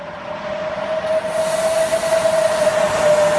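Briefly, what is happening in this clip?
Live-steam ride-on model locomotive, a Darjeeling-style engine, hissing steam steadily.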